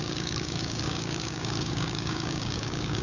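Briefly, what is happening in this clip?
Hawker Hurricane Mk XII's Packard Merlin V12 engine idling steadily, propeller turning, with the aircraft standing still.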